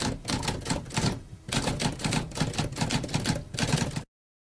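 Typewriter keys clacking in a fast, uneven run of strikes, with a short pause about one and a half seconds in. The typing cuts off suddenly about four seconds in.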